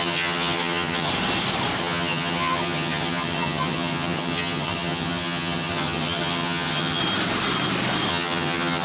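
Steady background road-traffic noise, with a faint high beep now and then and a short crackle about halfway through; a low engine hum grows a little louder near the end.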